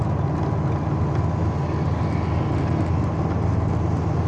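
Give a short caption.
Steady engine drone and road noise heard from inside a moving vehicle, deep and constant.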